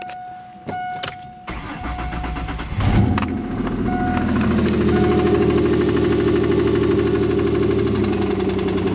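Dashboard warning chimes, then the SVT Contour's swapped 3.0 L Duratec V6 cranks and catches about two and a half seconds in and settles into a steady idle with a rhythmic engine knock.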